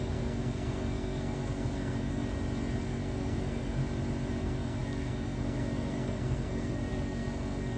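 Yamaha 200 hp outboard engine running flat out at wide open throttle, about 5,500 to 5,600 rpm, a steady drone over a constant rush of noise as the boat planes at about 31 mph. It is turning a lower-pitch 14.5 x 15 inch propeller, which lets it reach these higher revs.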